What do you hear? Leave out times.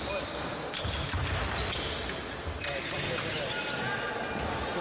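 Echoing activity in a large sports hall: voices, scattered thuds and knocks, and short high squeaks like shoes on a wooden floor.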